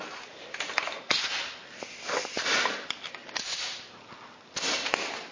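Compressed air hissing in several short bursts, each under a second, with a sharp click at the start, as a PVC air reservoir is filled through a hose from an air compressor.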